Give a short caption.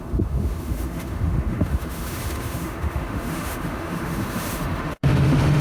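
Wind buffeting the microphone over an open stubble field, an uneven low rumble with a faint steady hum beneath.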